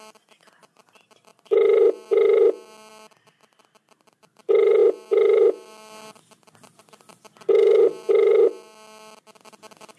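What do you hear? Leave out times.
Telephone ringback tone heard on a phone line.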